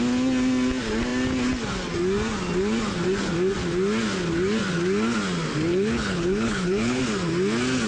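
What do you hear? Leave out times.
Older Polaris RMK two-stroke snowmobile engine being ridden.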